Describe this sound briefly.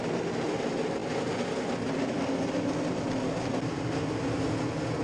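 Gruber electric feed mill running steadily with a loud mechanical drone and rattle as it grinds feed.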